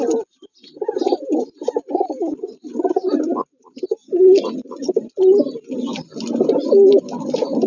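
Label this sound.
pigeon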